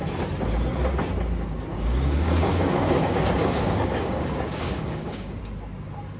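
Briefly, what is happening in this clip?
2005 Komatsu D65PX-15 crawler bulldozer's diesel engine running under load as the machine drives.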